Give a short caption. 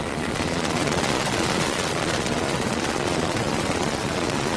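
Steady aircraft engine noise, a dense continuous rush with a faint high whine held throughout.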